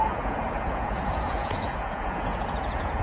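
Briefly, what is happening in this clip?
Birds chirping over a steady low outdoor rumble.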